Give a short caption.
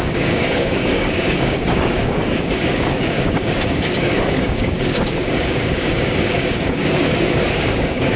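A tank running steadily.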